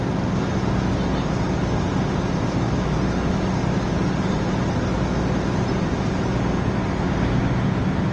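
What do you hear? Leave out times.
Steady drone of a running engine holding an even pitch, with no change in level.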